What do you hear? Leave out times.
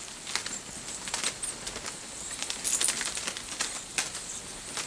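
A crowd of greater mouse-eared bats flying in a roof space: fluttering wings with many short, sharp, high-pitched clicks at irregular intervals.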